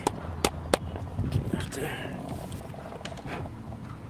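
Fingers wiping and rubbing dirt off the camera lens: about four sharp clicks in the first second, then scraping handling noise, with wind rumbling on the microphone.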